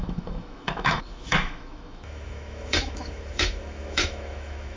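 Chef's knife slicing a peeled potato into thick rounds, each cut ending in a sharp knock of the blade on a wooden cutting board. About six cuts, irregularly spaced.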